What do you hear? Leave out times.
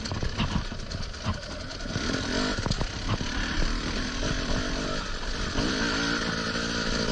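Enduro motorcycle engine being ridden hard on a forest trail, revving up and dropping back again and again as the throttle is worked.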